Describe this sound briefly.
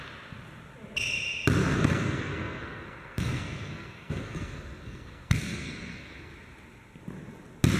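Volleyballs being struck and bouncing on a hardwood gym floor: about six sharp smacks at uneven intervals, each ringing out with a long echo in the large hall.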